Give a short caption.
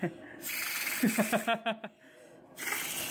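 Breath blown hard through a plastic drinking straw into a lump of glitter slime, in three long hissing blows with short gaps between.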